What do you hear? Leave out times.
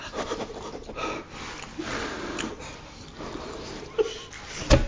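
A man huffing and panting open-mouthed, as if cooling a too-hot bite, with short cries and a few sharp knocks. The heat is feigned: the steak he is biting into is cold.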